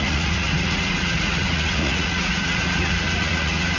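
A small car's engine idling steadily, an even low hum.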